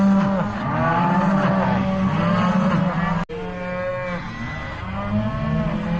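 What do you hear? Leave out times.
Cattle mooing.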